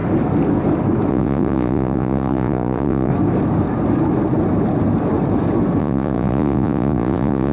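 Steady low drone of a departing passenger ship's engines, carried across the harbour water.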